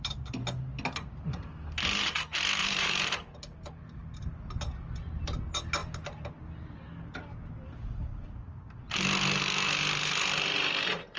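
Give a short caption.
Cordless drill running in bursts.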